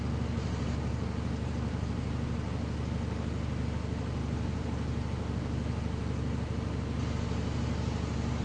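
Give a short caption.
Air-cooled water chiller running: its refrigeration compressor hums steadily with several constant tones under the even rush of the condenser fan. The compressor is cycled on and working to pull the water down to its setpoint.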